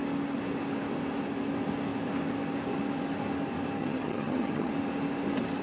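HP Color LaserJet 2600n colour laser printer running its colour calibration: a steady mechanical hum with a low drone and a fainter higher tone, and a single sharp click about five seconds in.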